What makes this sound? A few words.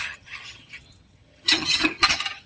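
pouring liquid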